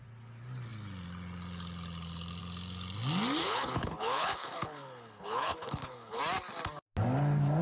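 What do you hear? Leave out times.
Lamborghini engines revving during donuts, in three clips split by hard cuts. First a steady low engine note.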